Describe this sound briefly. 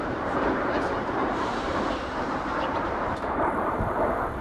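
SNCF electric multiple unit rolling away over the station tracks.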